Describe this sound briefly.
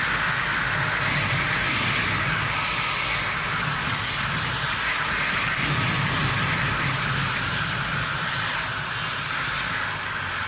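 Wind rushing over a helmet-mounted action camera and a BMW F700GS's parallel-twin engine running steadily under way, its low pitch dipping and rising a few times with changes in speed.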